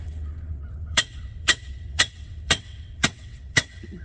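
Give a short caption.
Hammer striking a steel fence stake, driving it into the ground.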